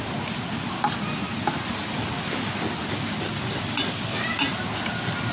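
Scissor blade scraping the scales off a whole fish: a run of short rasping strokes with a few sharp clicks.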